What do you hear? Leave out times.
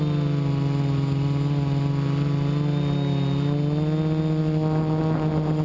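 DJI F450 quadcopter's brushless motors and propellers running, close to the onboard camera: a steady droning whine whose pitch wavers as the throttle changes.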